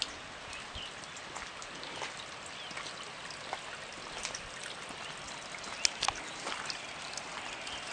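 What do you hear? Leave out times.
Light rain falling, a steady patter with scattered sharp drips and taps.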